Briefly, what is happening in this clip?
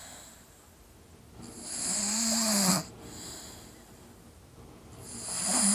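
Staffordshire bull terrier snoring in its sleep.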